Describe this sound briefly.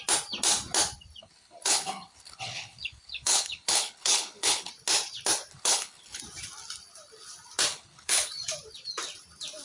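Rapid chopping: a machete hacking through the leafy twig ends of a homemade brushwood broom laid on a wooden log, trimming them to an even length.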